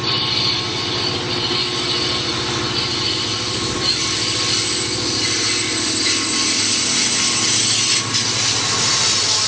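CSX freight train's diesel locomotive approaching and passing close by, its engine running with a low, steady drone. Near the end the steel wheels of the following container cars roll past on the rails.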